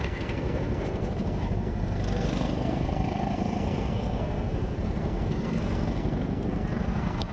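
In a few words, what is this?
go-kart engine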